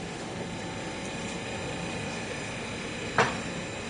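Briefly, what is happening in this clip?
Steady hum of a TTC Line 1 subway car standing at a station with its doors open, its onboard equipment giving a low drone with a few held tones.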